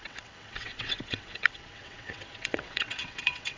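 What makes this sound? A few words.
diving equipment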